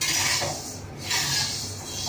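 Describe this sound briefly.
Hand mixing and kneading crumbly milk-powder gulab jamun dough in a stainless steel plate, fingers scraping and rubbing against the steel in irregular strokes.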